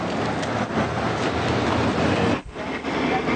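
Rumbling, rattling road noise heard from inside a moving car, with many small clicks and knocks, cutting out briefly a little before two and a half seconds in.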